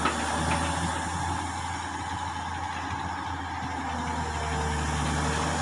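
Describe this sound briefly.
Komatsu PC200 hydraulic excavator's diesel engine running steadily as it digs, swings and dumps earth and ore, with a few short sharp knocks.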